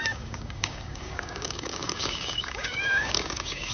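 A hungry kitten meowing for food: two high-pitched meows, one right at the start and another about three seconds in, each rising and then levelling off, with a few light clicks between them.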